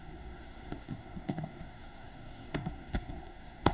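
Keystrokes on a computer keyboard typing out a single word, clicking in irregular small groups, with the loudest keystroke just before the end.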